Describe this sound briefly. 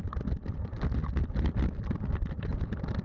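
Mountain bike ridden fast down a dirt forest trail, heard from a camera on the bike or rider: a continuous rumble of tyres over the dirt and wind buffeting the microphone, with constant small knocks and rattles from the bike as it bounces over the ground.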